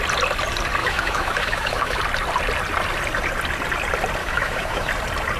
Serra Preta, BA, Brasil - Águas correntes do Rio Paratigi
Som da correnteza do Rio Paratigi, localizado no município de Serra Preta-Ba a cerca de três Km do Distrito de Bravo.
O Rio paratigi é bastante utilizado pelos moradores da região para atividades de lazer nos períodos de chuva. o som foi captado com um gravador tascam com o microfone direcional como atividade da disciplina de SONORIZAÇÃO do curso de CINEMA E AUDIOVISUAL da UFRB.